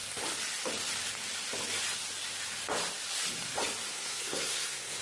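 A spatula stirring and scraping a thick mussel and coconut masala around a hot pan over a steady sizzle of frying, in repeated strokes, with one sharper scrape about two and a half seconds in.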